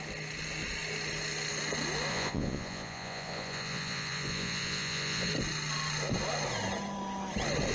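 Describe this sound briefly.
Excavator working.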